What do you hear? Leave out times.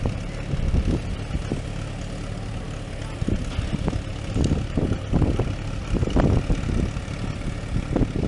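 Vintage farm tractor engine idling steadily, with irregular low surges and bumps coming and going over it.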